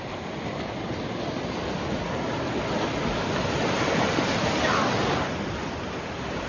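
Ocean surf: waves breaking and rushing through the shallows close to the microphone, a steady hiss that swells to its loudest about four and a half seconds in and then eases a little.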